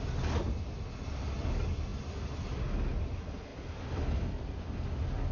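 Fishing trawler's engine running steadily with a deep, even rumble, driving the deck capstan drum at the bow.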